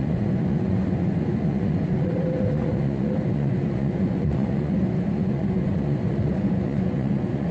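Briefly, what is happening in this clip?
Steady cabin noise of a Citilink airliner taxiing before take-off, heard inside the cabin: a constant low engine hum with a steady tone above it.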